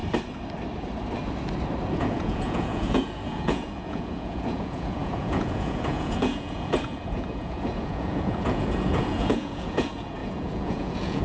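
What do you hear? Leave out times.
SNCF TGV Atlantique high-speed trainset pulling out, its articulated cars rolling past close by with a steady rumble.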